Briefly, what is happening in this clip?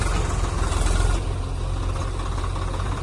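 Swaraj 744 XT tractor's three-cylinder diesel engine running steadily.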